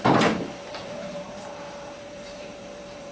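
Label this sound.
thump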